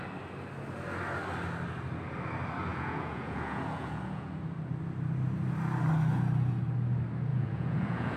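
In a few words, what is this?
vehicle engine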